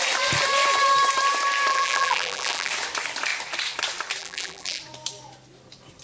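Audience applauding, with one voice holding a long, steady cheer over the clapping for about two seconds. The applause dies away about four to five seconds in.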